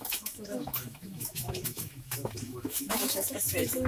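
Indistinct murmur of several people's voices, with irregular footsteps and scuffs on the floor of a stone tunnel.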